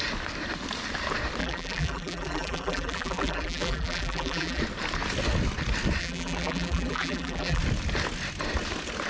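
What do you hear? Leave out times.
Nukeproof Scout hardtail mountain bike rattling down a rocky trail: tyres rumbling over rock with frequent knocks and clatter from the bike.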